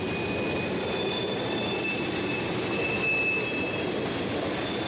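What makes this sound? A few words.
freight train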